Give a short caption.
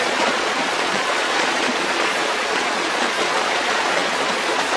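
Steady rushing noise, like running water.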